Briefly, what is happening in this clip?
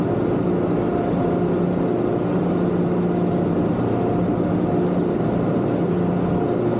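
Twin Yamaha 250 V6 outboard motors running steadily under way: an even engine drone over a broad rushing noise, with no change in pitch.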